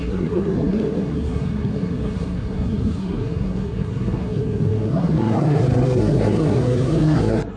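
Indistinct voices over a low, steady rumble, cutting off suddenly near the end.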